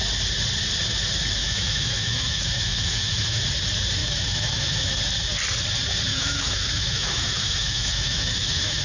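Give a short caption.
Steady chorus of insects, a constant high buzz in several even layers that never lets up, over a low rumble.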